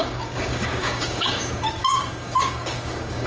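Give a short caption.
A small Morkie dog yipping excitedly in short, sharp calls.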